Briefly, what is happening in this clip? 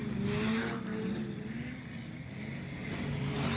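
Several four-cylinder enduro race cars running laps on a dirt oval. Their engine notes overlap, rising as they accelerate and falling off into the turns as the cars pass by.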